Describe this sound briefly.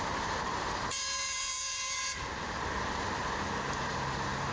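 CRH high-speed electric trains passing at speed on a viaduct: a continuous rushing noise of wheels and air.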